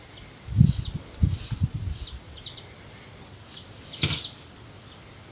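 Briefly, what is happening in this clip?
Metal hive tool scraping and prying at the wooden frames of a beehive, in short bursts of scraping with dull knocks.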